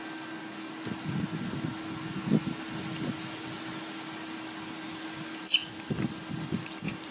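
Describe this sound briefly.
Pet otter squeaking and chirping in short bursts, five or so times.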